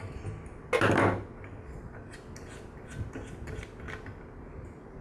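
Hand tool work on a Porter-Cable air compressor's pressure regulator: one sharp clatter about half a second in as the adjustable wrench is worked off the regulator knob, then a run of light clicks and rattles as the knob is unscrewed by hand.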